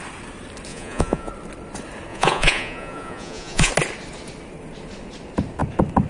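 Two pairs of sharp clicks, each pair a fraction of a second apart, with a few fainter clicks before them and a run of quieter taps near the end.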